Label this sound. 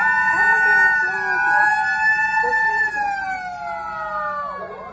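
siren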